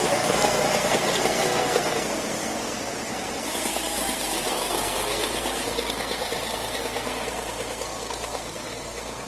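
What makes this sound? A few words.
tractor engine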